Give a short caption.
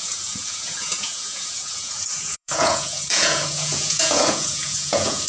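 Metal spatula scraping and stirring shredded cabbage and onions frying in oil in a metal kadai, over a steady sizzle.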